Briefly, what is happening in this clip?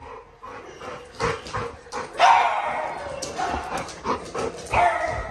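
A dog barking and whimpering, with rapid clicking throughout.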